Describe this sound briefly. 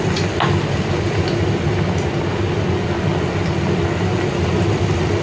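Small dollops of besan (gram-flour) batter frying in hot oil, a steady sizzle and bubbling, with a few sharp clicks.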